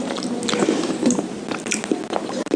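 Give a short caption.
A person chewing and biting into pieces of chicken curry, with wet crunching and many small mouth clicks and smacks.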